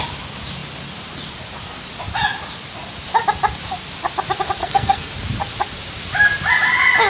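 Chickens clucking: a few single clucks, then a quick run of clucks around the middle, and a longer, higher call near the end.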